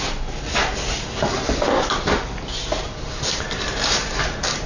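Cardboard box and its polystyrene packing being handled and opened: continuous scraping and rubbing of cardboard, with a few sharp knocks along the way.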